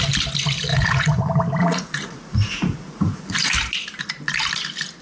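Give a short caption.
Red coolant (antifreeze) poured from a plastic jug through a funnel into a car's coolant expansion tank, splashing and gurgling, while the tank is topped up to its maximum mark.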